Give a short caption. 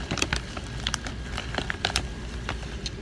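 Close handling noise.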